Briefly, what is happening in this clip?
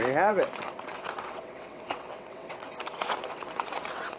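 Foil mylar bags crinkling and crackling in irregular bursts as they are handled and shuffled together.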